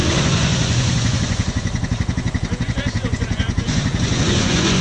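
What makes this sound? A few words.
ATV engine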